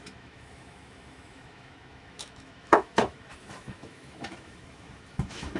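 Sharp knocks and clinks of a small cup being set down inside a glass mason jar and the jar's lid being fitted. There are two loud knocks about two and a half seconds in and a few lighter ones near the end.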